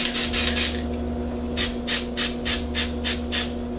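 Aerosol spray paint can hissing in short, quick bursts, about three a second: a burst of five, a pause of about a second, then seven more.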